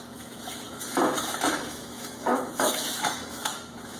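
Plastic wrapping crinkling in short bursts, about six times, as it is pulled off a stainless steel pot's handle.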